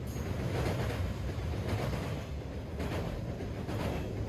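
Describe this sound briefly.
Double-stack intermodal freight train's container well cars rolling past close by, a steady rumble of wheels on rail with rhythmic clickety-clack as the wheelsets pass over rail joints.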